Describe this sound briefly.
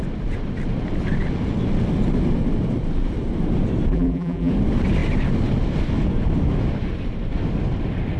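Rushing airflow of a paraglider in flight buffeting an open camera microphone: loud, low, gusty wind noise that rises and falls.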